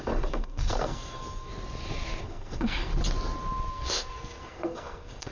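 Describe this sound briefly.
Keys jangling, with scattered knocks and clicks from handling things around the truck.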